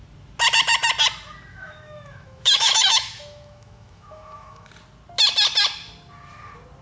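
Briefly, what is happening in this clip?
Baby parrots giving harsh, rapidly pulsed begging squawks as they are hand-fed papaya.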